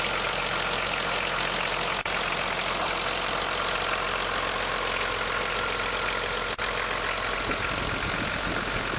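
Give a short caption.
Toyota HJ45 Land Cruiser's inline-six diesel engine idling steadily, heard close at the open engine bay.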